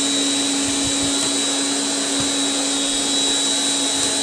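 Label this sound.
vacuum cleaner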